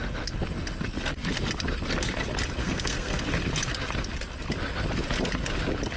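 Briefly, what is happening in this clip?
Mountain bike riding fast down dirt singletrack: wind buffeting the camera microphone, tyres rolling on dirt, and the bike rattling and clattering over bumps.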